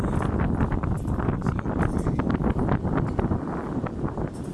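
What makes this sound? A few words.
wind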